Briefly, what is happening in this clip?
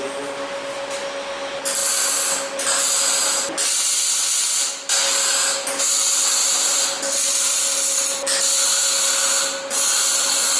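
Steel roof-frame joint being tack-welded.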